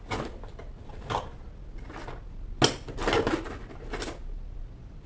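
Small objects in a drawer being rummaged through by hand: scattered rustles and light clicks and clatters, the sharpest click about three seconds in, followed by a short spell of rustling.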